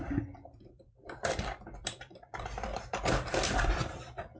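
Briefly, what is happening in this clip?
A cardboard shipping box being slit open with a utility knife and pulled open by hand: scraping of the blade on tape and cardboard, rustling of the box flaps, and scattered clicks and knocks against the desk, in irregular bursts with short pauses.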